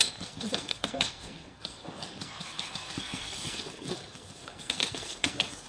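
A scattered string of sharp clicks and knocks, bunched near the start and again about four and a half seconds in, with a softer rustle in between, from airsoft players moving and taking cover against a brick wall.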